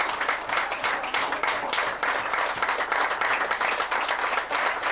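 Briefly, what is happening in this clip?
A small group of listeners applauding steadily, a dense patter of hand claps.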